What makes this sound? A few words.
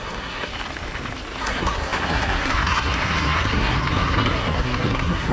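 mountain bike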